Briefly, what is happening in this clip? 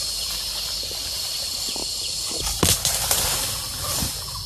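A series of sharp knocks at uneven intervals.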